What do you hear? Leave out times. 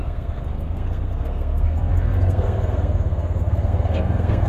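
Motorcycle engine running steadily while riding, a low drone with road and wind noise over it.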